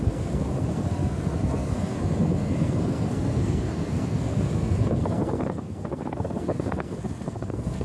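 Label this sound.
ocean surf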